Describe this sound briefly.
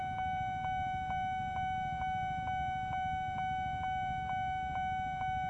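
Level-crossing warning alarm ringing steadily.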